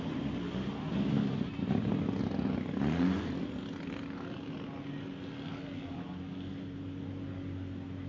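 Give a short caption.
Rally car engines idling with a steady drone.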